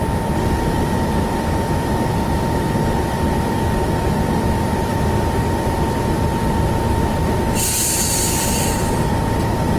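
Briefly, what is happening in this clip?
Hino Blue Ribbon HT bus's 9.9-litre M10U diesel engine idling while the bus stands still, heard from inside the cabin.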